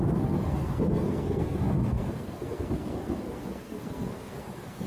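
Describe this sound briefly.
Heavy rain pouring down on a flooded street.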